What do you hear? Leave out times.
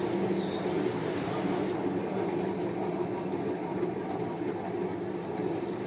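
Old meat mincer running steadily, grinding meat and forcing it out through its plate.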